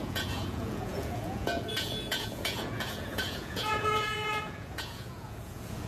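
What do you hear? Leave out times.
Long metal ladle knocking and scraping against a large iron wok as fried rice is stir-fried, in a run of short clanks.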